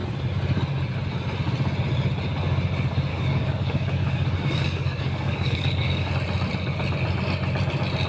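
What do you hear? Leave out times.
New Holland 1545 combine harvester's diesel engine running steadily as the machine travels along the road, a loud, even low drone.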